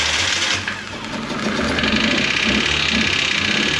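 Kia Rio's four-cylinder engine running with a fast, steady metallic ticking clatter that grows louder about two seconds in. It is an abnormal valve-train noise.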